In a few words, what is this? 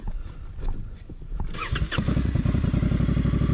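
motorcycle engine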